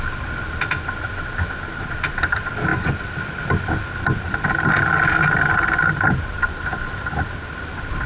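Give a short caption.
Sailing yacht under way, heard from a deck-mounted camera.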